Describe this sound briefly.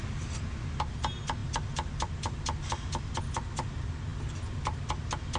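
Cleaver chopping roast pork on a thick wooden chopping block: sharp strikes.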